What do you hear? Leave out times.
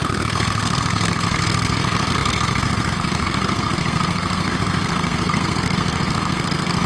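25 hp Briggs & Stratton engine of a single-axle hydraulic-drive tractor running steadily at a constant speed.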